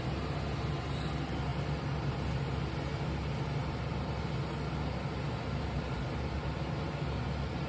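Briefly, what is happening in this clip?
Steady low rumble with a hum running under it.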